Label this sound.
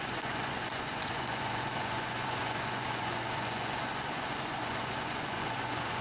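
motor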